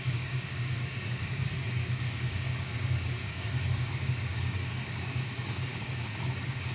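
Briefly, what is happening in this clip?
Automatic car wash running: a steady low rumble with a constant hiss over it, unbroken throughout.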